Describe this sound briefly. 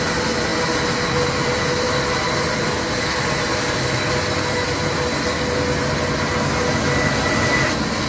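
Sawmill saw running steadily, an even machine hum and hiss that shifts briefly in level a few times.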